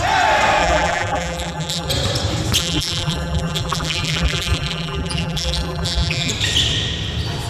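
Basketballs bouncing on a gym floor, with a sneaker squeak about half a second in.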